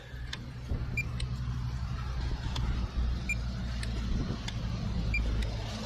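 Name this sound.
paint thickness gauge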